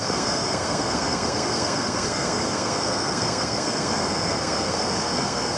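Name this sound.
river rapid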